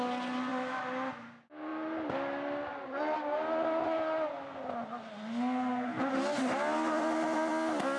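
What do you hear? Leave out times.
Rally car engines revving hard across three short passes, their pitch repeatedly climbing and dropping with gear changes and lifts off the throttle.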